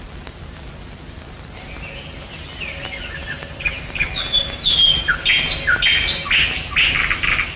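Birds chirping: quick high calls that start faintly about one and a half seconds in and grow loud, several to a second, with short rising and falling sweeps.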